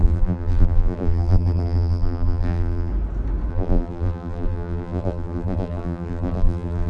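JR Kyushu Seaside Liner diesel railcar running, heard from inside the cabin: a steady low rumble with wheels clicking over rail joints. A thin, high, steady tone sounds for about a second and a half near the start.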